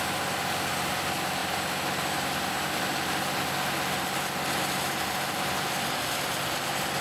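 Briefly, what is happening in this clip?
Rosenbauer Panther airport crash tender's engine running steadily while driving its fire pump, with the continuous hiss of its water turret jet.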